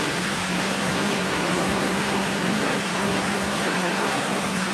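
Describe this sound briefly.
Large engine-driven trailer-mounted wood chipper running steadily under load as it shreds logs, with a steady rush of chips over the engine.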